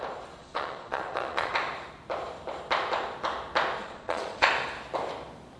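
Chalk tapping and scraping on a blackboard as a formula is written: a quick, uneven run of about a dozen short, sharp strokes that stops a little after five seconds in.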